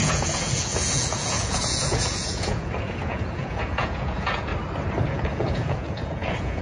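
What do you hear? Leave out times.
Small narrow-gauge steam locomotive hauling open carriages past, growing louder as it approaches: steam hissing.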